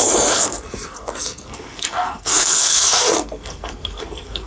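Thukpa noodles being slurped up, two long slurps about two seconds apart, with faint chewing clicks between.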